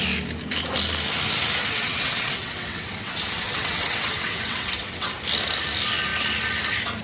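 Angle grinder with an abrasive disc grinding the surface of a cast iron engine block. It makes a steady hissing whine, broken by several brief dips as the disc eases off the metal.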